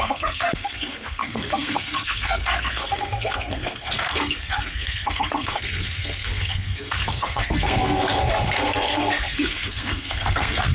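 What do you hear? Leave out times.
Backyard hens clucking and making short, drawn-out calls off and on as they feed, over a low rumble.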